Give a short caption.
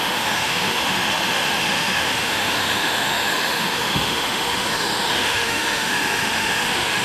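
Handheld Ozito electric heat gun running, a steady rush of fan and blown air that holds unchanged throughout. It is being played over an old vinyl sticker to soften the adhesive so the sticker peels off.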